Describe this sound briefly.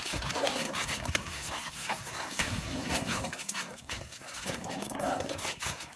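Two boxer dogs play-fighting, growling in bursts, with scuffling on the trampoline mat.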